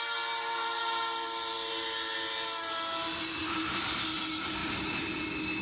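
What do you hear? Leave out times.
Canadian Pacific freight train's locomotive horn sounding a short blast.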